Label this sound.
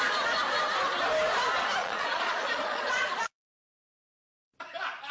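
laughter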